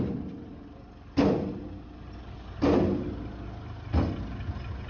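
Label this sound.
diesel engine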